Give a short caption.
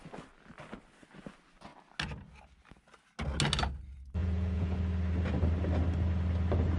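Scattered knocks and clatter.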